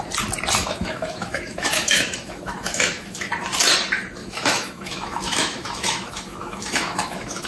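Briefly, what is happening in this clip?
German Shepherd chewing raw meat.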